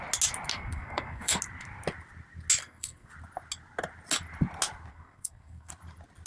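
Irregular light clicks and metallic clinks of hand tools and small parts being handled while motorcycle handlebar controls are taken apart, about a dozen sharp taps spread unevenly.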